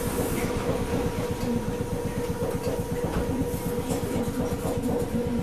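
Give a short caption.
Onboard sound of Sapporo streetcar M100-type car M101: a steady hum over a fast, even low chugging from the car's machinery.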